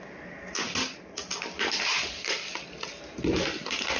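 Plastic packaging crinkling and rustling as it is handled: bubble wrap around a plastic litter tray and a bag of cat litter, in a series of irregular crackles, loudest about three and a half seconds in and again near the end.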